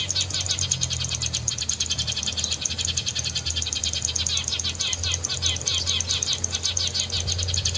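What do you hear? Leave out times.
Eurasian tree sparrow chirping, dense and rapid without a break, played from an MP3 player as a lure call, over a steady low hum.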